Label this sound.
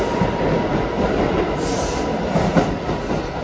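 subway train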